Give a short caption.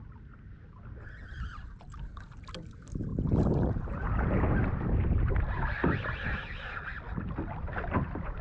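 Wind buffeting the microphone over water washing and splashing around a fishing kayak at sea, in uneven surges that swell and fade several times.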